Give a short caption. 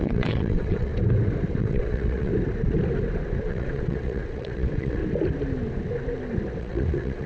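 Muffled underwater water noise, a steady crackling wash with little high end.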